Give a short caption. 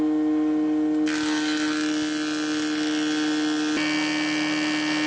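Stationary woodworking machines running.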